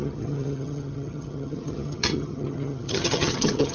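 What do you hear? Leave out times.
Kitchen handling noises while filling and rolling a tortilla: a single knock.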